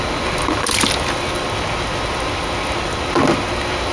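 Fried tofu cubes dropped into a pot of braising liquid, with a soft wet splash about half a second in and a brief knock about three seconds in, over a faint steady hiss.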